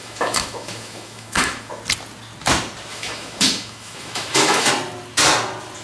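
Butterflied trout being handled and laid down on a stainless steel tray: a run of sharp wet slaps and knocks, the loudest about one and a half seconds in. Then a couple of longer rustling swishes as red pepper is scooped from a plastic tub and scattered, all over a faint steady hum.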